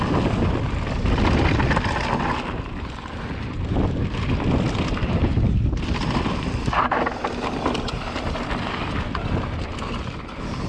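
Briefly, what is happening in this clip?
Wind buffeting the microphone over the steady rolling noise of mountain-bike tyres on a dirt trail, with scattered knocks and rattles from the bike over bumps.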